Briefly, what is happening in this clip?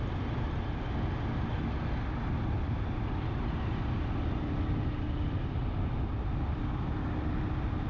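A vehicle driving on a paved road.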